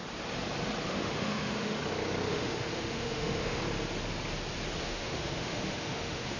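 A pressure-washer surface cleaner, turned upside down as an undercarriage washer, blasting high-pressure water jets from its spinning spray bar up against the underside of a pickup truck. It makes a steady, loud hiss.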